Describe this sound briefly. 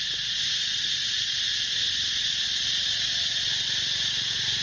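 Steady chorus of insects, a continuous high-pitched shrill drone that holds unchanged throughout.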